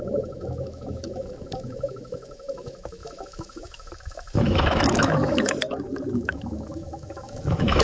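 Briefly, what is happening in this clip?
Underwater sound.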